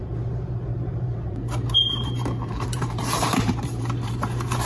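A cardboard Revlon hair-dye box being opened by hand: clicks and crackling of the flap and packaging start about two seconds in, with the loudest crackle a little past the middle, over a low steady hum.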